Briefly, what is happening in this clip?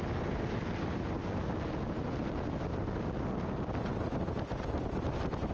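Steady wind rush on the microphone at highway speed on a Kawasaki Ninja ZX-10R sportbike. Underneath it, the inline-four engine's note climbs slowly in pitch several times as the bike accelerates.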